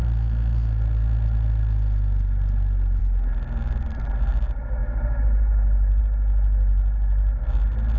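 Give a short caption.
Yamaha Grizzly ATV engine running under way through mud, a loud, steady drone.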